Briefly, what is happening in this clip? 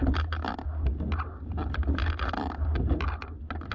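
Single racing scull being rowed hard: oars clicking and knocking in the oarlocks and the seat sliding, with water rushing along the hull.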